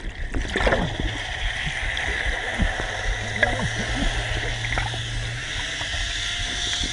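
Water gurgling and churning around a microphone held under water, with an even hiss and a few small knocks. A low steady hum comes in about two and a half seconds in and stops before six.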